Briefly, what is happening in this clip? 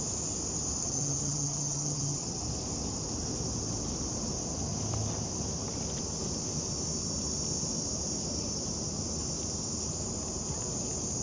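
Insect chorus, a steady high-pitched drone that goes on without a break.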